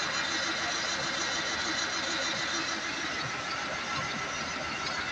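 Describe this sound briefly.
Komatsu heavy-equipment diesel engine running steadily, heard close up at the open engine bay.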